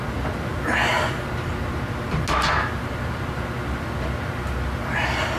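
Loaded barbell set back down onto the power rack's steel safety pins during pin presses: a metal clank about two and a half seconds in and another at the very end. Each clank comes after a short hissing breath from the lifter.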